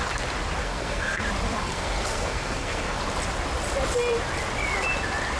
Walking Holme Feeding The Ducks
Kids feeding bread to the ducks and ducklings.